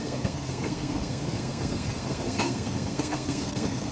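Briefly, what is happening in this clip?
Potato and cauliflower sizzling softly in a stainless steel pan over a low gas flame, a steady hiss with a low rumble.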